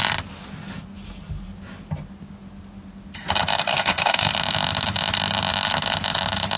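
MIG welding arc crackling steadily while plug-welding holes in the steel cross member of a classic Mini. It stops under half a second in, is quiet for about three seconds, then strikes up again and keeps crackling.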